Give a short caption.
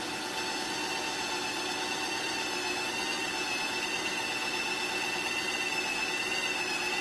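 Ninja Creami ice cream maker running, its blade processing a frozen pint of pineapple: a steady, high-pitched motor whine with a grinding edge.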